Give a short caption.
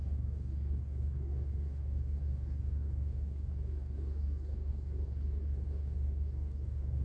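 Canal boat's engine running steadily under way: a loud, even low hum.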